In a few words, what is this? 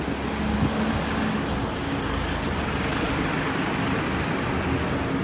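traffic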